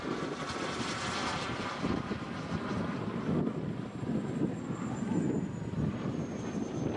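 Miniature turbine engine of a radio-controlled model jet flying past. The sound swells about a half to one and a half seconds in, and a thin high turbine whistle slides slowly down in pitch through the second half, over a low rumble of wind on the microphone.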